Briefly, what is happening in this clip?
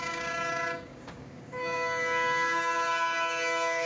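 WDP4D diesel locomotive's multi-tone horn sounding in two long blasts.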